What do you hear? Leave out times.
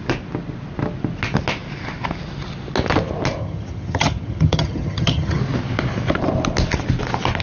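Heat transfer vinyl being weeded by hand: the waste vinyl peeled away from its clear plastic carrier sheet, with irregular crackles, clicks and crinkles of the plastic.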